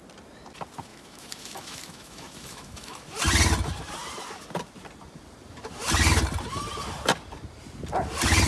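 A 2001 Ski-Doo MXZ 800 snowmobile's recoil starter pulled three times, the two-stroke engine turning over briefly with each pull but not firing, because the key is not in the ignition.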